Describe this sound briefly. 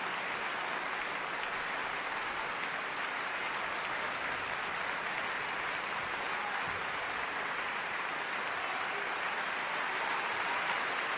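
Steady, dense crowd noise from many people at once, with no single voice standing out.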